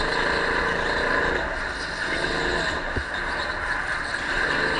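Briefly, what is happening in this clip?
Go-kart engine heard on board, its note climbing as it accelerates along the straights and dropping away into the corners, over and over, over a steady hiss and rumble.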